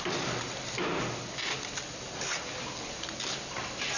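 Steel trowel scooping lime mortar off a hawk and throwing it onto a wall patch: a series of short, faint scrapes and wet slaps, the two strongest in the first second.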